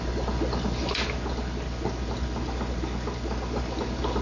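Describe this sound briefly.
Aquarium water bubbling and trickling over a steady low hum.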